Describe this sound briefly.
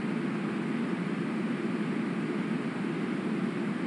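Steady, even rushing noise of outdoor river-side ambience, with no rise or fall and no distinct events.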